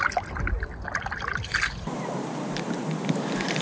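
Small splashes and drips of shallow lake water around a hand, irregular and short. About halfway through they give way to a steady, even hiss.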